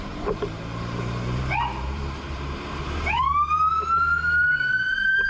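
Fire truck siren heard from inside the cab: a short upward chirp about one and a half seconds in, then a long wail that sweeps up sharply and keeps climbing slowly, over the truck's steady engine hum.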